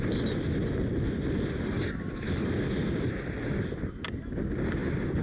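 Strong, gusty wind buffeting the camera microphone of a paraglider pilot in flight, a loud steady rumble, with a sharp click about four seconds in.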